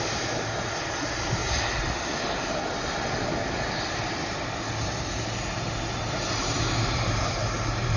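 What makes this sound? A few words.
jet engine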